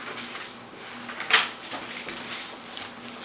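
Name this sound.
book pages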